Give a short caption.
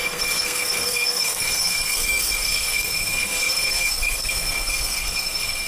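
New Holland tractor pulling a White row-crop planter past while planting corn: a steady high whine over engine and machinery noise, with heavy wind rumble on the microphone.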